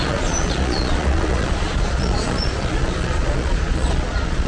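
Birds chirping: short, high chirps, mostly in the first half, over a steady low rumble and faint distant voices.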